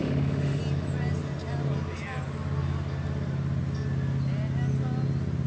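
A faint, distant man's voice speaking in short snatches over a steady low drone.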